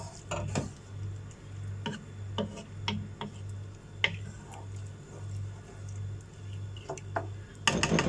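A wooden spoon stirs rice into a large coated pot of boiling stock, knocking and scraping against the pot in scattered clicks, with a louder clatter near the end. A low hum pulses steadily underneath.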